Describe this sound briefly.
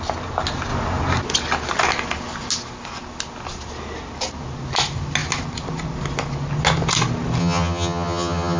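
Small plastic clicks and taps as the plastic 2.5-inch drive bracket is lifted out of a laptop's drive bay and handled.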